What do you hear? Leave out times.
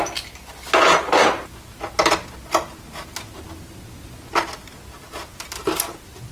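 A knife cutting small strips at a workbench in about a dozen short, separate scraping strokes.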